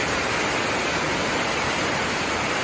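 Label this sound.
rapids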